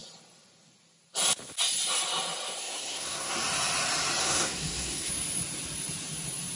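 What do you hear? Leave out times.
Steam hissing at the steam-driven servo motor that switches the snow blower's steam engine between twin and compound working, during its test run.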